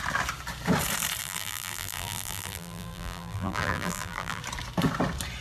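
Crinkling, rustling handling noise for about two seconds, with a few light knocks scattered around it, as small bottles of flavouring extract are put away.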